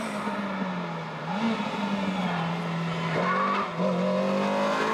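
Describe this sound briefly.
Renault Clio rally car's engine revving hard through a cone slalom, its pitch climbing and dropping again and again as the driver accelerates, lifts and shifts gear.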